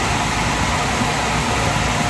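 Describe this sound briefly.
Sawmill machinery running steadily: a constant mechanical drone with a few faint steady tones through it.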